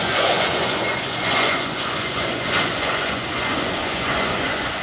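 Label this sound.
jet airliner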